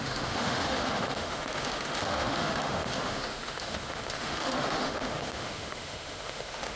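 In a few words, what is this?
plastic sheet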